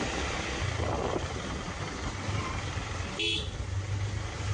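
Motorcycle running along the road with a steady low engine and wind rumble. About three and a half seconds in, a short, loud horn beep.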